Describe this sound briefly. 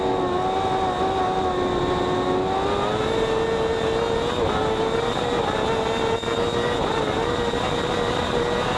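Kartcross buggy's motorcycle engine racing at high revs, heard from the cockpit.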